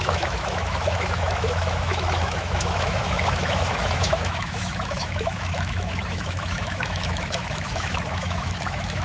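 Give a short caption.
Shallow floodwater rushing and trickling steadily over a low rock and through flattened grass, a continuous running-water sound.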